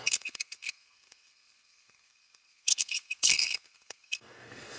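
High-pitched metallic scraping and squeaks from a screwdriver working on a Diablo disk drive spindle, adjusting the back-nut tension on its loose top bearing. The sounds come in two bursts, a short one near the start and a longer one in the middle, with quiet in between.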